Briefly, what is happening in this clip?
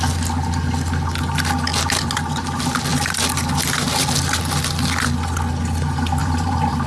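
Crushed ice crackling and clicking as an otter pup paws and noses through it, over a steady low hum.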